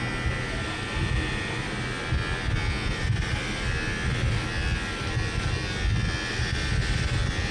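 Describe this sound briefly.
Cordless electric hair trimmer buzzing steadily as it cuts short hair on a scalp, with irregular low thumps underneath.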